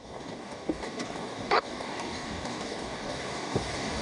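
Steady rushing noise inside a stopped car's cabin during a severe thunderstorm, slowly growing louder, with one short sharp sound about two seconds in.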